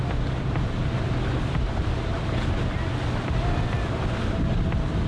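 Large flybridge motor yacht's engines running at cruising speed, a steady low drone, mixed with the rush of its bow wave and wake through choppy water and wind on the microphone.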